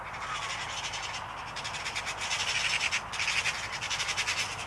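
Eurasian magpie chattering: a rapid, harsh rattle of calls that grows louder after the first second or two.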